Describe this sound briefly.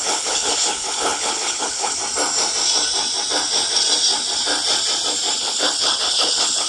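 YouChoos DCC sound decoder in an OO-gauge Hornby Royal Scot model playing steam locomotive exhaust through its small speaker: rapid, even chuffs with hiss, timed with the puffs of its smoke unit as it runs.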